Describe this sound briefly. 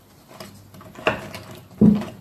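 Wooden spoon knocking and scraping against a stainless steel pan while fried semolina balls are pushed about in warm milk: scattered soft knocks.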